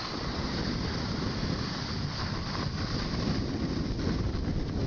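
Wind buffeting the microphone of a camera carried by a skier moving downhill, over a continuous hiss of skis sliding on groomed snow.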